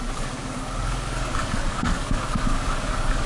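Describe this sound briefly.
Motorcycle engine running steadily at low revs, with the bike knocking and rattling over a rough gravel road.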